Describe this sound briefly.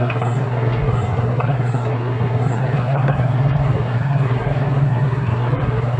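Metal lathe running with a steady hum while a die cuts threads on a small steel rod, with faint ticks and squeaks from the cut.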